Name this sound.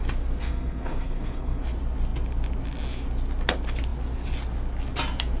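surgical instruments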